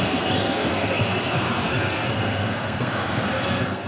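Steady crowd noise in a football stadium, an even wash of many voices with no single sound standing out.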